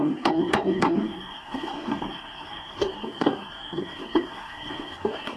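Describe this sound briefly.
Hammer driving a screwdriver or punch to knock the third brake light loose from a Honda S2000 trunk lid.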